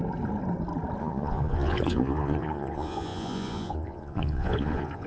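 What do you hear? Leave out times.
Scuba divers breathing on their regulators underwater: a few hissing inhalations, with exhaled air bubbling and gurgling between them.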